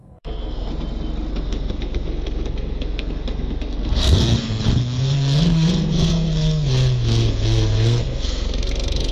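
Motorcycle engine running at idle, then revved from about four seconds in: its pitch rises over a couple of seconds, holds, and falls back down near the end.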